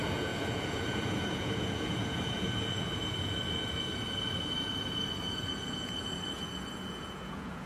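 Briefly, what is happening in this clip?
Melbourne suburban electric train arriving at the platform and slowing to a stop, with a steady high-pitched whine and wheel squeal.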